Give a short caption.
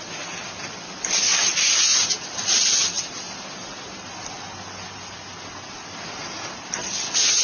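Hobby knife blade drawn through paper along a steel ruler.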